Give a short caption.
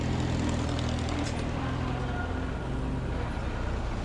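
Vintage tractor engines running as tractors drive past one after another.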